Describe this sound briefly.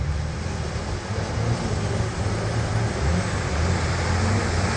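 Nissan Patrol's TD42 diesel engine working under load as the four-wheel drive pushes through a deep, water-filled mud rut, with muddy water sloshing and splashing around its tyres.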